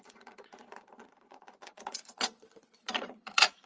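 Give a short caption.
Quick metallic clicking and rattling as the bolts holding a DeWalt benchtop planer's infeed and outfeed tables are unscrewed and handled.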